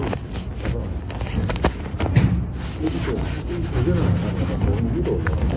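Golf-gloved hand rubbing a disposable hand-warmer pouch back and forth against a trouser leg: a continuous scratchy rubbing of fabric, with a few sharp clicks.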